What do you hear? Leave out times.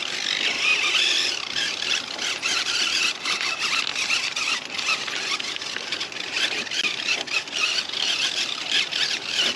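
1/10-scale RC crawler driving: its electric motor and gears whine while the tyres scrape and grind over the course.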